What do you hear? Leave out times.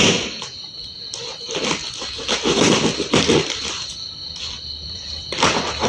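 A blunt knife sawing and scraping through the cardboard wrapping of a tube-shaped parcel, in irregular strokes with rustling of the paper and a few sharp knocks.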